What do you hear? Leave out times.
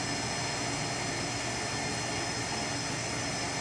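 Okuma & Howa ACT-20 CNC turning center running a program: a steady low machine hum under a high whine from the spindle drive.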